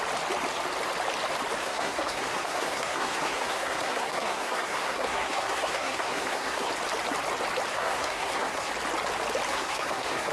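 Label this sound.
river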